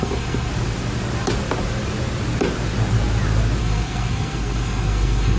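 Two sharp clicks about a second apart, from a metal screwdriver tip pushing in and prying at the plastic push-type rivet that holds a scooter body panel, over a steady low hum.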